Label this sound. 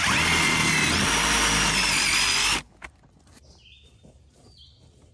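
drill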